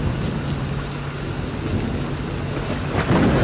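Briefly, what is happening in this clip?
Thunderstorm: steady rain with rolling thunder.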